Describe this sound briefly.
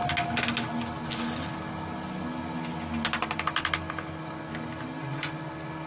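Kitchen knife cutting through a baked revani in a metal baking tray.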